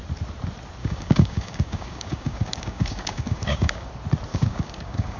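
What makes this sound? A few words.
horse hooves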